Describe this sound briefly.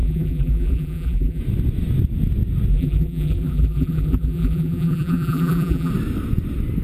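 Wind rushing over the microphone of a camera on a paraglider in flight: a loud, steady low rumble of buffeting.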